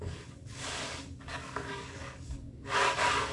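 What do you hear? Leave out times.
Cinnamon bun dough being kneaded by hand on a floured wooden board.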